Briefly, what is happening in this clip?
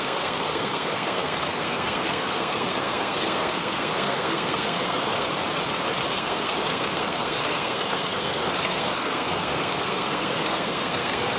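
Rain beating on the windshield and cab of a moving truck, a steady even hiss that never lets up.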